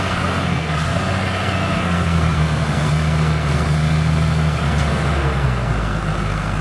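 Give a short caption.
A John Deere tractor's diesel engine running under load while towing a forage-laden Isuzu truck on a chain; the engine note shifts several times.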